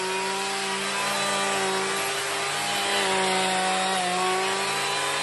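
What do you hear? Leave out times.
Husqvarna 545RX clearing saw's two-stroke engine running at working speed as its blade cuts through thick giant hogweed stalks, the engine note dipping in pitch a few times.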